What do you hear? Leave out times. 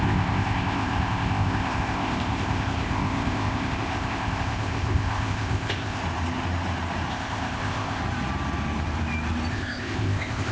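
Heavy diesel engine of earthmoving machinery running hard and continuously, its low note stepping up and down a few times as the load changes.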